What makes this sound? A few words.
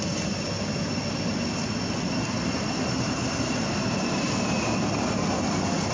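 ambient noise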